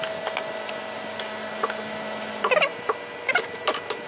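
Ratchet and socket clicking in short runs, with small metallic ticks, as a new spark plug is screwed into the engine's plug well; the clicks come mostly in the second half.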